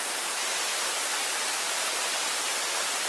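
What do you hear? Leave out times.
Steady hiss of swimming-pool water heard through a camera's underwater housing.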